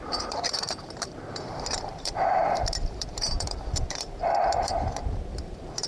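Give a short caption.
Aluminium carabiners clinking against steel bolt hangers and against each other as a climber clips into a two-bolt anchor and sorts the rope, making many small, irregular metallic clicks.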